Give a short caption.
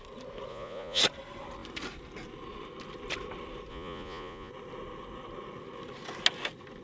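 A handheld torch flame hissing steadily into a bee smoker to light its fuel.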